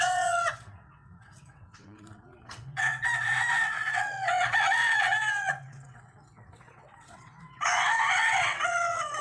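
Gamefowl roosters crowing: three loud crows a few seconds apart, each ending in a falling note, the middle one the longest.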